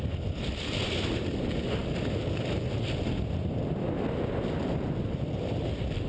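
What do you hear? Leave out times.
Steady low rush of wind buffeting the microphone of a camera carried by a skier moving fast downhill, mixed with the hiss of skis running over snow.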